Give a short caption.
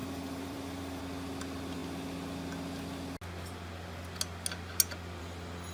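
Metal clinks and taps of engine parts and hand tools being handled while a small four-stroke generator engine is reassembled, over a steady low hum.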